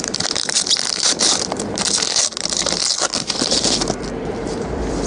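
Foil wrapper of a 2012 Bowman Draft baseball card pack being torn open and crinkled, a dense crackling for about four seconds that then dies down.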